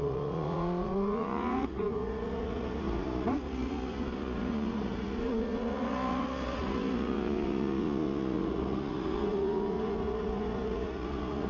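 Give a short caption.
Honda CBR650R inline-four engine running through a MIVV MK3 full exhaust system while riding. The revs repeatedly climb and fall as the bike accelerates, changes gear and slows.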